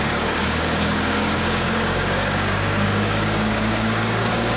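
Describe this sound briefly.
Kubota compact tractor's diesel engine running steadily.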